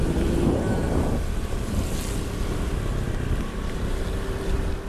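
Wind rushing over the microphone of a camera held by a motorcycle rider, with the motorcycle's engine and its tyres on the wet road underneath. The noise is loud and steady, with a faint steady engine tone in the second half.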